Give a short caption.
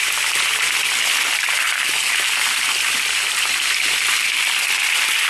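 Chicken wings deep-frying in hot oil in a pan: a steady crackling sizzle.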